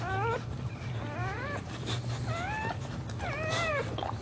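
Pregnant boxer dog whining in labour: four short high whines, each rising then falling in pitch, about a second apart, over a steady low hum.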